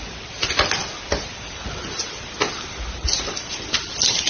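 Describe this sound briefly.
Clear plastic shrink-wrap on a phone box being torn open and peeled off: faint scattered crackles and snaps.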